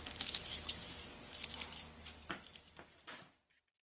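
Light clicks and taps of small tools being handled on a towel-covered workbench, thinning out into a few separate taps and ending about three and a half seconds in.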